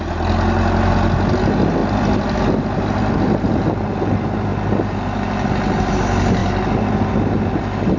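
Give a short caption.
Case 580C backhoe's four-cylinder diesel engine running, with a few sharp knocks.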